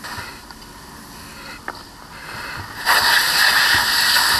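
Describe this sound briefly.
Fire hose nozzle spraying water onto a burning car, a hiss of water and steam.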